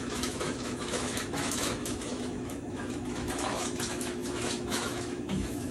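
Clear plastic zip-top bag crinkling and rustling in the hands, a run of small irregular crackles, over a steady low hum.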